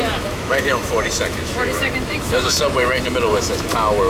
Broadway, New York, NY, USA - Discounts to Madame Tussauds
Street announcer selling discount tickets to Madame Tussauds Wax museum.
"Nothing else matters in this city. Stop walking aimlessly."
"Better than living in New Jersey, I can tell you that much."
28 August 2019, 01:00